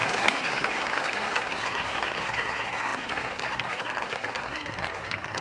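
A large crowd applauding, the clapping slowly dying down toward the end.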